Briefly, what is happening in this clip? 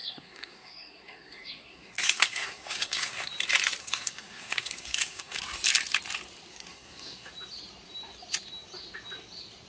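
Birds chirping now and then over faint outdoor ambience.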